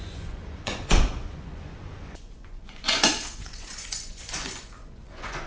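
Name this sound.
keys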